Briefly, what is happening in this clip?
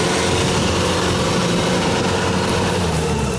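Kubota DC-105X rice combine harvester running steadily at close range: a continuous engine sound with several held tones and no change in speed.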